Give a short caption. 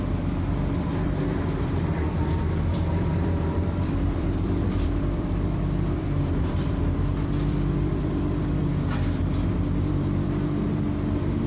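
Tractor engine running steadily under load while driving a McHale C460 straw chopper, whose rotor blows chopped straw out as bedding.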